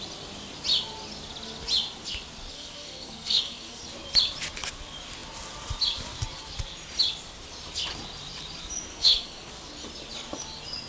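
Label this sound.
bird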